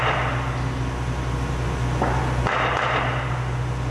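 Steady low hum of a large indoor hall, with two short hissy bursts of noise, one at the start and one a little past the middle.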